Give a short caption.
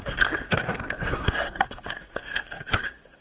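Handling noise of a small camera being pushed into place among grapevine leaves and stems.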